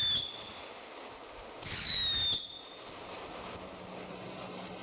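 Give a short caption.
Dinosaur ground-fountain firework spraying sparks with a steady hiss that starts suddenly as it ignites.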